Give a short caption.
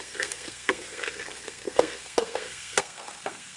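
Chopped garlic sizzling in hot oil in a large metal wok, with a metal spatula clicking and scraping against the pan.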